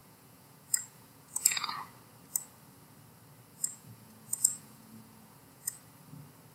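Computer mouse buttons clicking faintly, about six irregular clicks over several seconds as on-screen shapes are selected and dragged.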